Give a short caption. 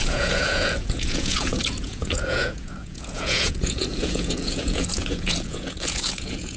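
Close-miked eating sounds: a person biting, chewing and crunching food, with many sharp crackling clicks.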